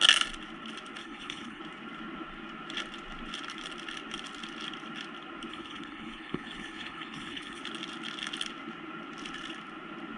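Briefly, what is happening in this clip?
Clear plastic packaging bag crinkling and rustling as it is handled.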